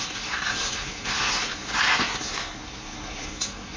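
Clear plastic bag crinkling and rustling as it is handled, in irregular bursts, loudest about two seconds in.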